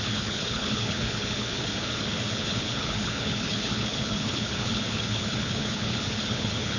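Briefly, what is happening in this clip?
Steady machinery noise: an even hiss with a low hum and a high whine running through it, unchanging throughout.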